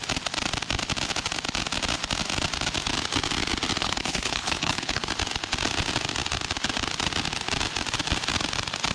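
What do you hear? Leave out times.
Ground fountain firework spraying sparks.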